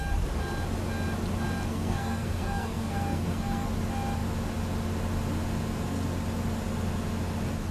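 Heavy diesel engine of a hydraulic excavator running under load with a steady low drone. A machine warning alarm beeps about twice a second over it, then stops about four seconds in.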